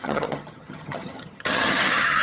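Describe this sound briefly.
Car tyres squealing as vehicles spin and drift on pavement, in several segments that start and stop abruptly.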